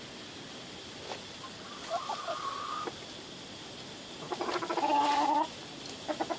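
Chickens calling: a faint call about one and a half seconds in, then a louder drawn-out call that opens with a quick stutter about four and a half seconds in, and another stuttering call starting near the end.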